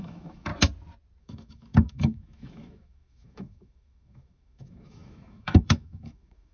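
Top-hinged overhead cabinet flap doors being opened and shut by hand, with latch clicks and sharp knocks as they close: one knock about half a second in, a pair about two seconds in, and another pair about five and a half seconds in, with soft handling noises between.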